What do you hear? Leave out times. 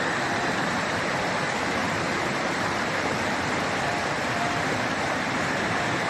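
Rocky mountain stream rushing over boulders in small cascades: a steady, loud rush of white water.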